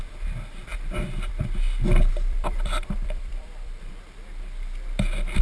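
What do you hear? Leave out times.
Low wind rumble on an action camera's microphone with scattered knocks and scuffs.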